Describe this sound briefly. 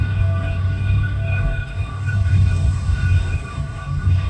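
Shay geared steam locomotive working hard with a passenger train, its rapid exhaust chuffing over a low rumble, with a steady high-pitched ringing tone running through it.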